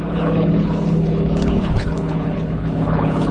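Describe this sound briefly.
An engine running steadily at one unchanging pitch, with a few faint knocks over it.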